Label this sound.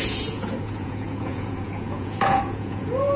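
tap water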